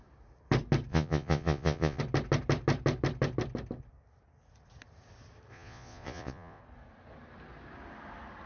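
Rapid knocking on a storm door, about seven knocks a second for some three seconds, followed by a few separate clicks.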